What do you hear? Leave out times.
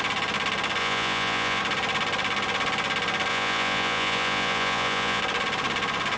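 Super 8 film projector running, a steady, unchanging mechanical whirr.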